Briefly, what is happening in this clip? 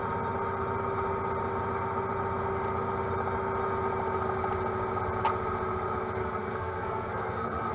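A John Deere compact tractor's diesel engine runs steadily while mowing, heard from the operator's seat, with a steady hum carrying a few held tones.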